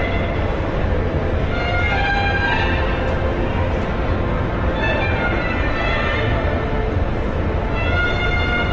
on a small staircase on the roof of the shopping mall, church bells, balkan orchestra in the pedestrian zone
the city, the country & me: september 27, 2013